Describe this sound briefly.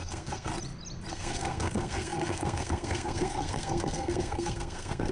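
Heavy wooden pestle grinding and rubbing soaked seeds and spices into a thandai paste in a stone mortar (kundi): a continuous rapid scraping with wooden knocks, broken by a few brief pauses.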